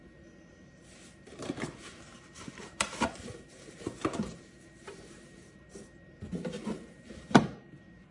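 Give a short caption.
Clear acrylic drawer being filled by hand: rustling of thin crumpled white material being stuffed in and pressed down.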